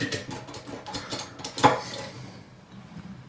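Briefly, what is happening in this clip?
Small metal lock parts being handled: the brass cylinder housing and a plug follower click and scrape against each other. A quick run of clicks comes first.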